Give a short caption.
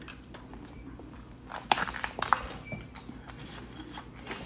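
Small sharp clicks and light taps of a chert point and knapping tools being handled.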